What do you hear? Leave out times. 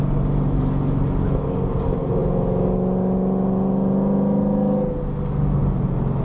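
Car engine heard from inside the cabin during hard track driving: the revs climb and fall again and again through gear changes and lifts.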